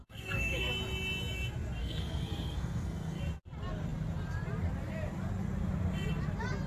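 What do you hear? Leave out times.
Busy outdoor street-fair hubbub: crowd chatter over a steady background din, with several short, high-pitched horn toots.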